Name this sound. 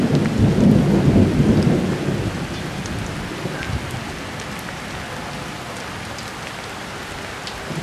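thunderstorm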